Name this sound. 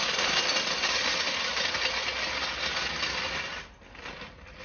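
floor jack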